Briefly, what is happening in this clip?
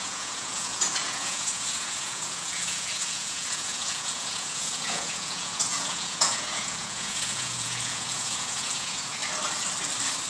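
Food sizzling steadily as it is stir-fried in a wok. A spatula scrapes and knocks against the pan now and then.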